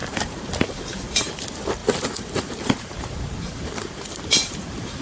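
Metal hand trowel digging into soil, giving faint, irregular scrapes and small clinks as it strikes and scrapes through the earth and grit.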